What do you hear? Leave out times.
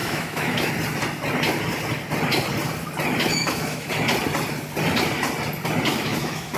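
Corrugated cardboard partition assembly machine running: a steady motor hum under continuous rapid clattering and clicking of its mechanism.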